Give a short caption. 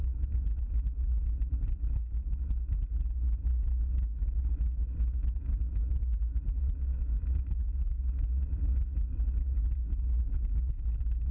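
Steady low wind rumble buffeting the microphone of a camera riding on a mountain bike, mixed with the tyres rolling over a dirt trail.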